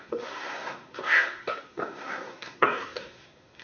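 A flat blade scraped in repeated strokes across cloth pasted onto a plywood board, pressing out the tamarind-seed paste to stick the cloth down. About half a dozen rasping strokes, roughly two a second, stopping shortly before the end.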